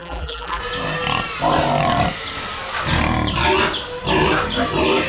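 Domestic pigs in metal crates grunting and calling in short, irregular bursts, a few of them high and falling in pitch.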